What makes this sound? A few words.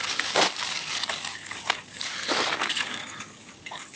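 footsteps in snow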